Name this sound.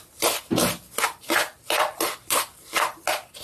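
fork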